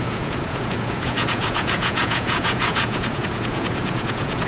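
Pen scribbling on a paper craft page: quick back-and-forth strokes, about eight a second, from about a second in to about three seconds in.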